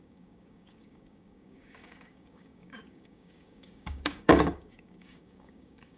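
Drinking from a soda can at the microphone: faint sips and swallows, then two short, louder sounds a little over three and a half seconds in.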